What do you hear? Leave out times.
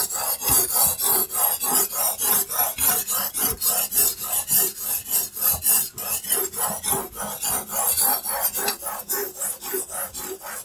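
Steel knife blade scraping back and forth on a diamond sharpening plate in a Hapstone T1 guided-angle sharpener: a dry rasp on every stroke, in quick, even strokes.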